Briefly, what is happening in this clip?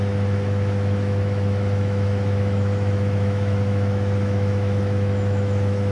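Steady low hum of a hydroelectric power station's machinery, an unchanging drone of several steady tones. Faint high chirps come now and then over it.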